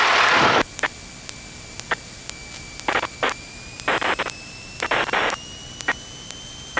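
Aircraft radio and intercom: a burst of static hiss for about a second after a radio-check call, cutting off sharply. After that the line is quiet, with faint clicks, a few short crackles and a thin electrical whine that slowly rises in pitch.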